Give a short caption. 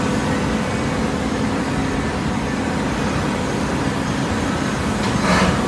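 Horizontal hydraulic baler running, a steady mechanical hum.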